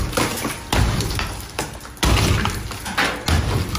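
Hammer blows knocking stucco and its wire lath out of a stud wall, three heavy strikes about a second and a half apart, each followed by the rattle of falling chunks, with smaller knocks between.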